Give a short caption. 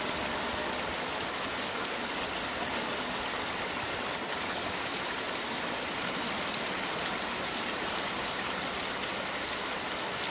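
A stream running steadily, an even rushing of water.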